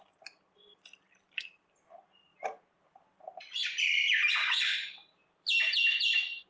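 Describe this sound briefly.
Wire whisk stirring a thick flour-and-curd batter in a glass bowl, with scattered clicks of the wires against the glass.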